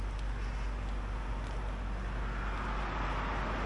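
Steady outdoor background noise with a deep, constant low rumble and no distinct events, like road traffic or wind on the microphone.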